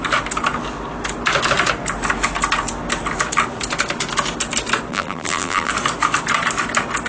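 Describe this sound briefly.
Fast typing on a Monstargear MK308 gaming mechanical keyboard fitted with clicky Gateron optical blue switches: a dense stream of sharp key clicks.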